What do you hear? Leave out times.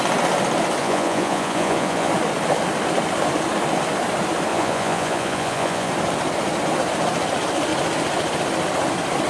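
Two-wheel hand tractor's single-cylinder diesel engine running steadily under load as it works a flooded rice paddy, with a rapid knocking beat.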